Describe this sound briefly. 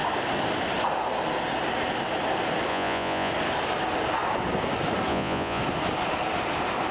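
Steady rumbling noise of a bicycle rolling over pavement, picked up by a camera mounted on the bike.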